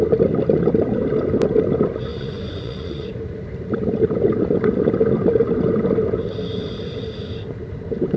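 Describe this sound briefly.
Scuba diver breathing through a regulator underwater.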